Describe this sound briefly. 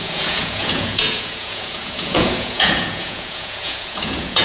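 Cooking spoons clinking and scraping against stainless steel pots.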